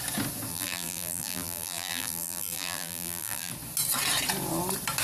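Bolinhos de chuva frying in hot oil in an aluminium pot: the oil sizzles steadily while a metal spoon stirs the dough balls and clinks irregularly against the pot, with one sharper clink about three and a half seconds in.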